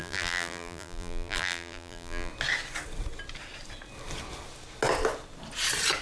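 Light knocks and clinks of kitchen handling: sliced onion going into a white ceramic bowl, a knife laid down on a plastic cutting board, and the bowl set down on the counter. There is one louder knock about five seconds in.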